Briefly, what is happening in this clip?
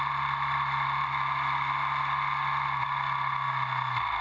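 Ducati Sport 1000's air-cooled L-twin running at speed on the road, with wind and road noise on the bike-mounted camera. The engine note holds steady and steps down in pitch a couple of times.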